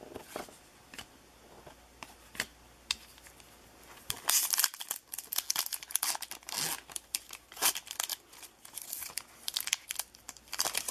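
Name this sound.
foil wrapper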